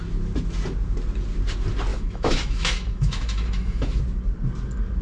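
Scattered knocks and clunks of cockpit fittings being handled and moved, over a steady low rumble.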